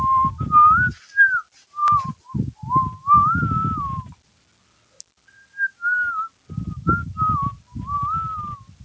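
A person whistling a wavering tune in short phrases, faint, with a low rumble under the notes.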